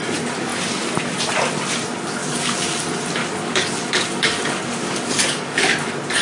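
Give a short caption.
Steady hiss of running water, with frequent sharp knocks and clatter from a filleting knife and black flathead being handled on a plastic cutting board.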